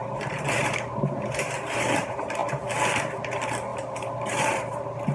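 Paper wrapping crinkling and rustling in short irregular bursts as it is pulled open by hand, over a steady low hum.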